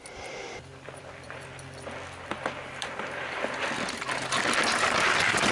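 Electric mountain bike with a Bosch mid-drive motor moving on a dirt trail. A steady hum sets in about half a second in and stops a little past the middle, with a few clicks from the drivetrain. Tyre and wind noise then builds toward the end.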